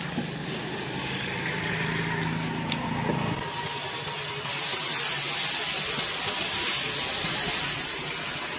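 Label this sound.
pouring puffed rice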